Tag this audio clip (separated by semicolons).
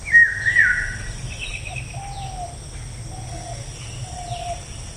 jungle; chirping; forest